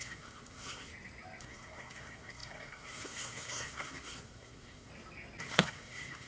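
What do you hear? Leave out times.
Close-up eating sounds: chewing a crispy fried vegetable fritter and rice.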